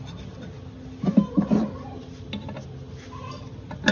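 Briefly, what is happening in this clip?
Gas torch flame hissing steadily as it heats a rusty cast-iron gearbox housing; it starts and stops abruptly. Afterwards come scattered sharp metal clicks and knocks as hand tools work a gear and shaft inside the housing.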